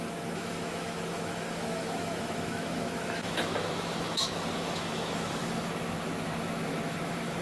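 A steady mechanical hum, with two sharp clicks a little under a second apart about three and a half seconds in.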